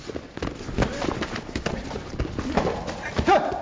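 Sparring on a padded gym mat: scattered thuds and scuffs of feet and gloves. A short shout comes about three and a half seconds in.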